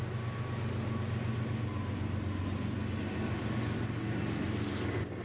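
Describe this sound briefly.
Westbound CN freight train's diesel locomotives, a GE ES44DC and a GE C40-8, approaching.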